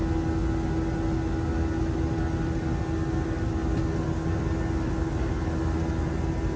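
Steady roar of an airliner's engines and rushing air, heard inside the cabin during the climb after takeoff, with a steady hum running through it.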